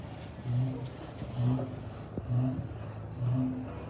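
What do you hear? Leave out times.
An old engine running slowly.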